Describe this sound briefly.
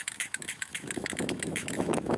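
Aerosol can of Plasti Dip rubber coating sprayed in two short hissing bursts.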